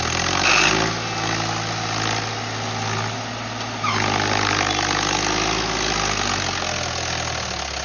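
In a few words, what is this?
tractor engine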